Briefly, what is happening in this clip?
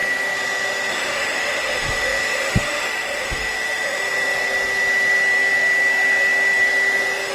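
Electric heat gun running steadily, its blower whooshing with a steady high-pitched whine, as it heats heat-shrink tubing onto a fishing rod handle.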